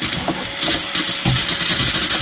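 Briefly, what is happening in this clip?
A brush scrubbing and scraping across a gas boiler's burner and ignition electrodes.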